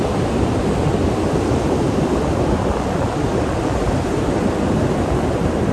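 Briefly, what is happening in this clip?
Surf breaking steadily on a sandy beach, mixed with wind rumbling on the microphone.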